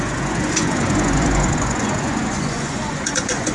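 Light clinks of a glass pen against a glass ink bottle while the pen is dipped in a new colour: one click about half a second in, then a quick run of several clicks near the end, over a steady background hum.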